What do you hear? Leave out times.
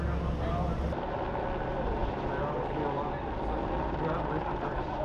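Helicopter flying overhead with a steady rotor and engine drone, under background voices.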